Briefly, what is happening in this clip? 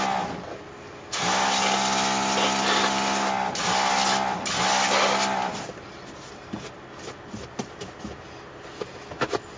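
Sisun portable 12-volt pressure washer pump running with a steady whine while it sprays water onto the truck's rubber floor mat.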